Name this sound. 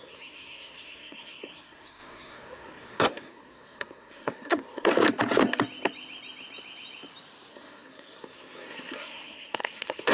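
airsoft rifle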